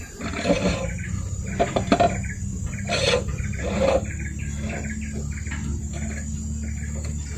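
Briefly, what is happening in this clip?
Scattered metallic clinks and scrapes of hands and a tool handling the oil filter canisters on a Nissan RE10 lorry engine.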